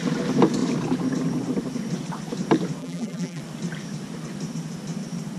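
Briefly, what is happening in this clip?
Kayak paddling.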